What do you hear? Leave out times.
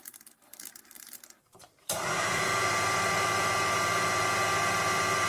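Proxxon PD 250/e mini lathe running with a steady motor whine of several held tones while turning a brass wheel.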